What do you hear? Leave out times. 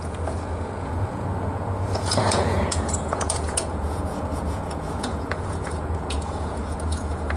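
Scattered light metallic clicks and scrapes of small hand tools and a feeler gauge working at the valve rocker arm adjuster of a Honda Transalp's front cylinder head while setting the valve clearance.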